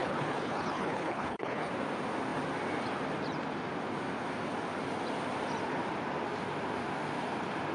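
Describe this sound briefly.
Steady distant rumble of a Cessna Citation Latitude business jet's twin turbofan engines as it lands and rolls out, mixed with road traffic noise.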